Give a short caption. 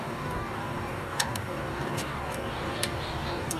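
Scattered light metallic clicks of small bolts and ignition parts being handled and started by hand on a Vespa 400 engine's points plate, over a steady low hum.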